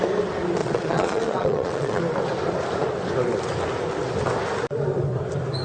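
Crowd of many people talking over one another in a jostling press scrum; the sound breaks off for an instant about four and a half seconds in and then resumes.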